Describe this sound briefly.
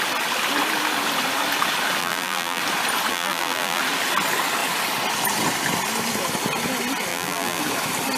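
Small creek running: water spilling over rocks into a pool, a steady rush.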